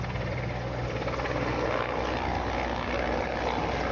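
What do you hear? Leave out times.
Helicopter flying low overhead, its rotors and engines making a loud steady noise.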